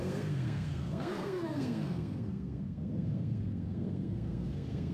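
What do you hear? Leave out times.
Several sport motorcycles revving as they roll slowly past one after another, the throttle blipped over and over so the engine note repeatedly rises and falls.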